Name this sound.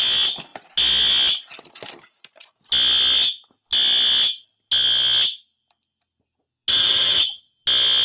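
fire alarm horn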